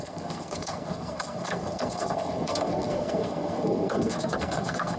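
Irregular metallic clicks and clinks of hand tools and bolts being handled at a pumping-unit gearbox's bearing housing, with a quick run of clicks about three and a half seconds in.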